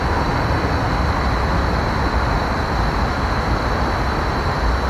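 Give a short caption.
Steady, continuous traffic noise from the elevated highway bridges, an even rush with no single vehicle standing out.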